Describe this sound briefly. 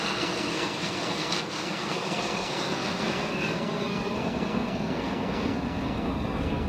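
Kawasaki C-1 military transport's twin JT8D turbofan engines running as the jet passes overhead and moves away: a steady loud rush with a high whine that slowly falls in pitch.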